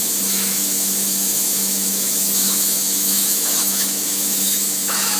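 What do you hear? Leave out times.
Spray foam gun hissing steadily as it sprays polyurethane foam insulation into a hot tub cabinet around the plumbing, over a steady low hum from the foam rig's pump.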